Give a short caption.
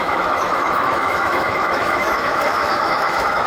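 Tinplate model trains running on metal track.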